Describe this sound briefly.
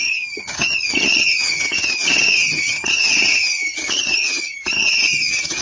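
Two Saturn Missile 300-shot batteries firing together.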